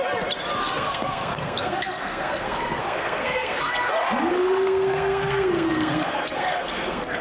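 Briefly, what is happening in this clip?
Basketball game sound: a ball dribbling on a hardwood court with short clicks and knocks, over the steady chatter of an arena crowd.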